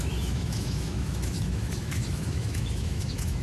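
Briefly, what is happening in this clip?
Outdoor ambience: a steady low rumble with scattered light clicks and a few faint bird chirps.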